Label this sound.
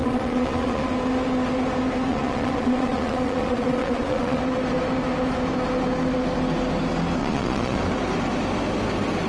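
bus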